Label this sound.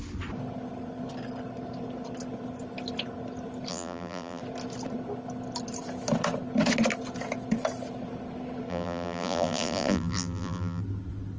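gas stove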